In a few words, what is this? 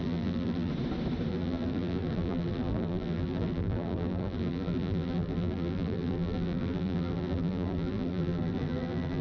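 steam locomotive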